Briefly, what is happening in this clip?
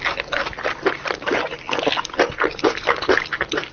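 Close-miked ASMR eating sounds: wet chewing, lip smacking and bites in a dense, uneven run of clicks and squelches.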